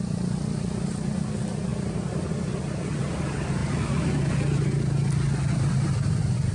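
A motor vehicle engine running steadily as a low hum, growing louder about three and a half to four and a half seconds in.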